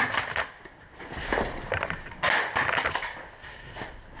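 Footsteps and rustling of clothing and gear, with several sharp clicks and knocks near the start.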